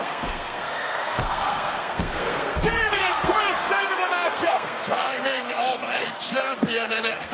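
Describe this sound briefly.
Bodies slamming onto a wrestling ring's canvas with heavy thuds.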